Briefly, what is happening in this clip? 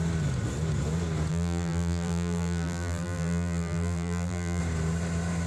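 ATV engine held at high revs, with its wheels spinning and digging in mud as it tries to climb out of a creek up a steep bank.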